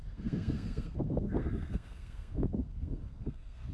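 Wind buffeting the camera microphone in a heavy, uneven rumble, with irregular soft thuds of footsteps through grass.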